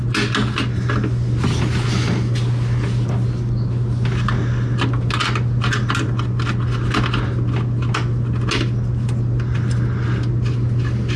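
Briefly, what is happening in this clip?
Metal hand tools and small metal parts clinking and tapping at irregular intervals over a steady low hum.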